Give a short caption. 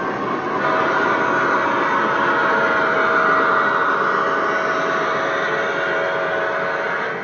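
O gauge model trains running on a layout: a steady rumble of wheels and motors on the track.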